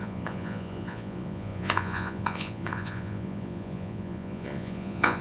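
Spoon and bowls clinking lightly a few times while custard powder is mixed into cold milk and the bowl is tipped out, over a faint steady low hum.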